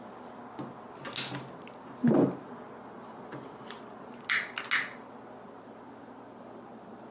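A sharp snip as side cutters trim the excess nylon paracord, a dull knock about a second later, then three quick clicks from a long utility lighter's igniter as it is lit.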